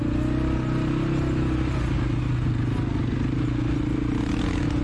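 Quad bike (ATV) engine running steadily at an even pitch, heard close up from the machine as it is ridden over a rough trail.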